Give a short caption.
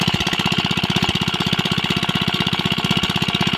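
Small single-cylinder diesel engine driving a well water pump: a few knocks.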